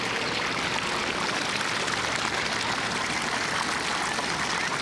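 Steady rush of moving water in a shallow kiddie pool, like a running stream.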